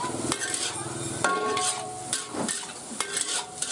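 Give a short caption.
Fried rice sizzling in a wok while a metal spatula scrapes and clacks against the pan in quick, repeated strokes, with short metallic rings from the wok.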